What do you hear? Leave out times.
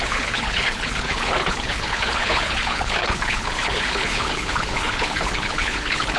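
Sea water splashing and lapping, an irregular patter of small splashes over a steady wash.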